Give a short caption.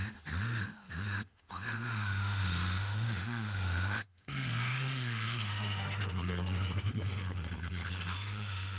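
Wild orca vocalizing in imitation of a speedboat engine.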